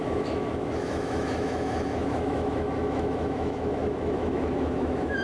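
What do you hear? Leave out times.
Diesel locomotive engine running as the locomotive rolls slowly past, a steady low rumble.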